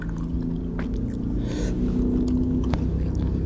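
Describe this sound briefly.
Close-miked eating: a person chewing grilled fish and rice.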